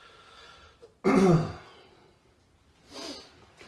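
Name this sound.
human voice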